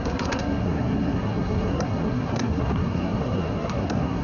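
Steady low drone of street traffic, with a few sharp clicks and taps of a plastic pet carrier being handled: a quick cluster at the start, then single clicks spread through the rest.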